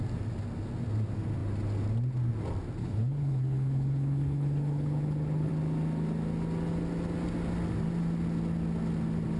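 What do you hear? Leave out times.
Citroën Traction Avant 15 Six's straight-six engine under way, its note rising and falling with throttle and gear changes.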